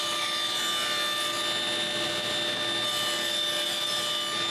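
Table saw running steadily at speed while a thin strip of 1/4-inch plywood is pushed through the blade in a rip cut.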